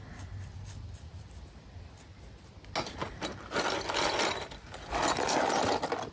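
Small metal pedal parts clattering and scraping against each other and a plastic tub as they are scrubbed with a toothbrush and shaken in cleaning liquid. It starts with a sharp click about two and a half seconds in and turns into a busy, irregular rattle.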